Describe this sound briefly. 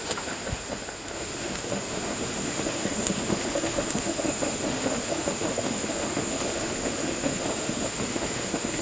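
Water trickling, with a steady high insect drone and occasional light clicks and knocks.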